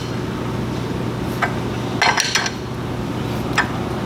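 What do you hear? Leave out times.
Metal clicks and clinks of a wrench working the center bolt of a homemade front main seal installer on a John Deere 4045 engine, in scattered short clusters over a steady low hum. The bolt is being tightened to press the front crankshaft seal into the timing cover.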